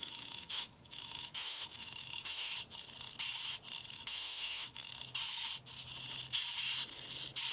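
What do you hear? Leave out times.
Clockwork spring of a small plastic wind-up toy penguin being wound by its key.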